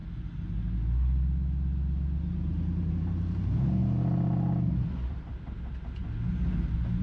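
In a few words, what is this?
truck engine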